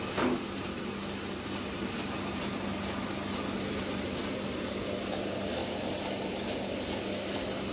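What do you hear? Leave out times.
Raisin lifting and winnowing machine running steadily and smoothly at its proper setting, a constant hum over an even blowing noise.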